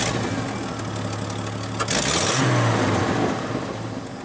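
A vehicle engine running steadily, then revved hard once about two seconds in before dying away.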